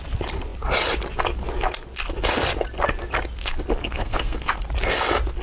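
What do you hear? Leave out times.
A person chewing and slurping jajangmyeon (thick noodles in black bean sauce) and glazed eel: a continuous run of irregular mouth sounds.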